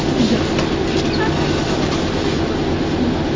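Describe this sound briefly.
Steady electric hum of a Kotoden electric train standing at a station, heard from inside the cab, with a couple of faint clicks.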